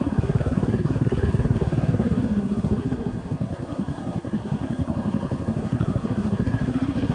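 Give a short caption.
Motorcycle engine running while riding.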